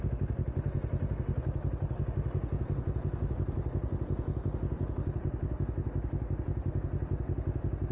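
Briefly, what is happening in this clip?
Kawasaki Ninja 250R's parallel-twin engine idling steadily.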